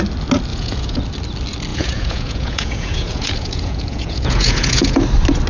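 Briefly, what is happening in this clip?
Irregular knocks and clicks of someone moving about and handling gear.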